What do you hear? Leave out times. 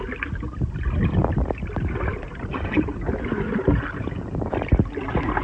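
Water sloshing and gurgling around a camera held just under the surface of a shallow river.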